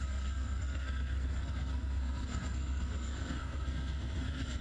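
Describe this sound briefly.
Norfolk Southern freight train's diesel locomotives (a GE Dash 9-40CW leading, an EMD SD60I and a GE Dash 9-40C) running across a steel girder bridge: a loud, steady low engine rumble with the noise of the train moving over the bridge.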